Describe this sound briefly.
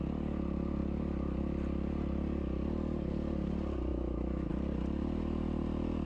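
A Yamaha WR450F's single-cylinder four-stroke dirt-bike engine running under throttle on a rough trail.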